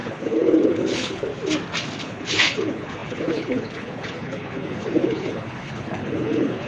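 Domestic pigeons cooing over and over in a loft: low, wavering, rolling calls, with a couple of short sharp clicks in between.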